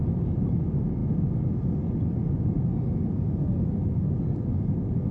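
Airbus A320 jet engines and airframe heard from inside the passenger cabin as the aircraft moves along the runway: a steady, loud, low rumble with a faint whine above it.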